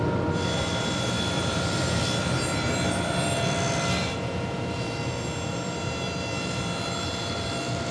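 Table saw running with a steady motor whine while a miter sled pushes frame stock through the blade. The cutting noise eases off and the sound drops a little about four seconds in.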